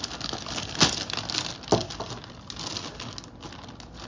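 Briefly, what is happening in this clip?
Clear plastic zip-lock bags crinkling as they are handled and tubing is drawn out of them.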